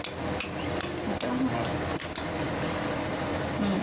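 A metal spoon clinking and tapping against a steel mixing bowl and a cup as gram flour is scooped and knocked into the bowl: a quick, uneven series of sharp clinks.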